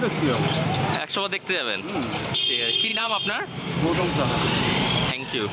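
Busy street noise, with a motor vehicle passing close under several overlapping voices talking. The noise cuts off abruptly near the end.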